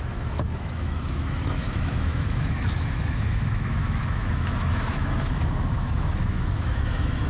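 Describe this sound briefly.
A cleaver chopping grilled pork on a wooden chopping board.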